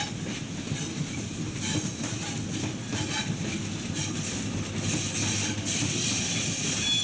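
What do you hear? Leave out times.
Train coming in, growing steadily louder, with a high squeal of wheels on the rails.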